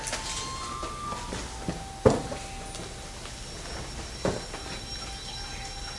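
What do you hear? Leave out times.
Martial artists' feet stamping on a hard floor during a kung fu form: two sharp thuds.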